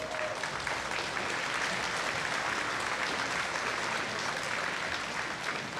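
Audience applauding, building up in the first second, holding steady, then thinning out near the end.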